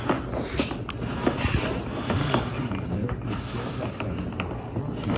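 Hands handling a toy's cardboard box and plastic packaging while untwisting twist ties: scattered small clicks, scrapes and rustles.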